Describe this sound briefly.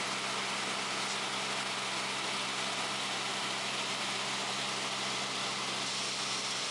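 Modified R44 subway cars standing at the platform: a steady hiss of air with a low, even hum from the cars' equipment underneath.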